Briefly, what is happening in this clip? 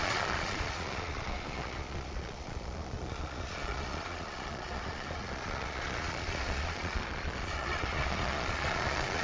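Ocean surf breaking and washing up a sandy beach.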